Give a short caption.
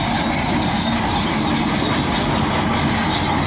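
Heavy tracked earthmoving machine working, its steel crawler tracks clanking and squealing over a steady diesel engine.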